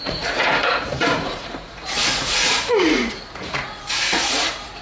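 Aerosol cooking-spray can hissing in two short bursts, about two seconds in and again about four seconds in, as it is sprayed into a foil loaf pan. A short falling sound comes between the bursts, about three seconds in.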